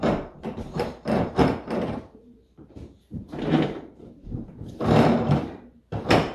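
A crawling baby's hands and knees knocking on a hard plastic play panel lying on the floor, jostling its snap-in plastic gear and shape pieces. Irregular knocks and rattles, with a longer scrape about four and a half seconds in.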